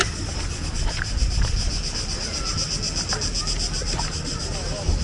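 Cicadas buzzing in a steady chorus with a rapid, even pulse.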